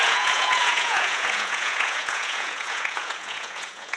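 Theatre audience applauding, loudest about half a second in and fading toward the end. A long drawn-out cheering shout rises and falls over the clapping near the start.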